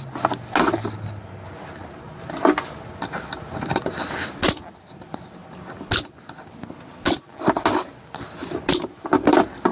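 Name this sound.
tools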